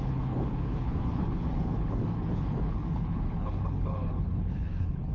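Mazda MX-5 roadster with the roof down, driving at speed: its 1.5-litre four-cylinder engine runs with a steady hum under heavy wind and road noise in the open cockpit.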